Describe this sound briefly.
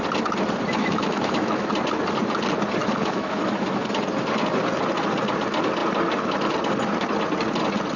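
Truck engine running while driving over a rough dirt track, heard from inside the cab, with a steady fast clatter and frequent rattles and knocks.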